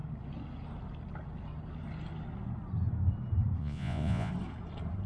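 An oar blade splashes into the water once, about four seconds in, as an inflatable rowing boat is rowed, over a steady low rumble.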